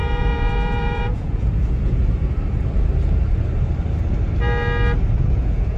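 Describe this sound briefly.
Steady road and engine rumble inside a moving car's cabin.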